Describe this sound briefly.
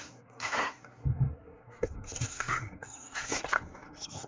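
Irregular rustling, clicks and knocks of close handling.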